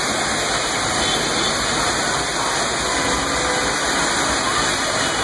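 Heavy rain pouring steadily, a dense and even hiss.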